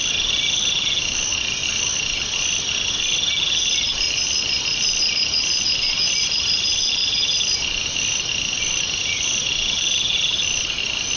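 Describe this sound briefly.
Night chorus of insects.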